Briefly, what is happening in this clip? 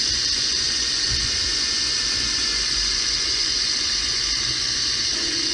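Rear differential of a Mercedes E500 4MATIC heard through a chassis-ear clamp microphone while the car coasts off the throttle at about 40 mph: steady driveline and road rumble with a faint whine that slowly falls in pitch. This is the deceleration whine that the owner traces to a bad differential.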